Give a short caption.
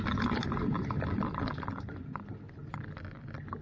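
Dishwasher spraying water inside the tub.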